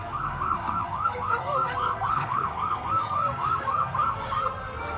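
Emergency vehicle siren in rapid yelp mode, its pitch sweeping up and down about four times a second, switching near the end to a slower rising wail.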